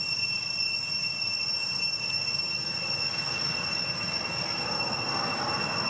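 Steady high-pitched drone of cicadas, one unbroken whining tone with its overtones.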